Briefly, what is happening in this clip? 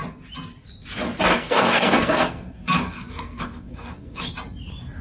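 Metal knocks and rattles from a steel C-clamp and workpiece being handled and clamped on a drill press table, in scattered clusters.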